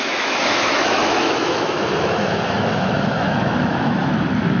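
A formation of nine Aermacchi MB-339 PAN single-turbojet trainer jets passing close overhead. The jet noise is at its sharpest about a second in, then turns deeper as the formation flies away.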